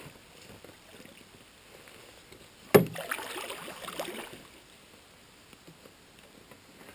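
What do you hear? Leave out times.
Double-bladed paddle strokes in river water beside a canoe.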